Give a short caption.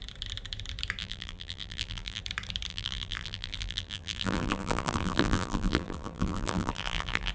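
Fast, continuous typing on a succession of keyboards with lubed switches.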